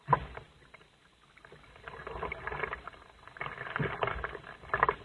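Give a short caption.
Kayak paddling: water swishing and splashing with the paddle strokes, with a few sharp knocks.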